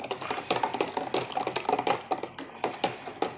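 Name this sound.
spoon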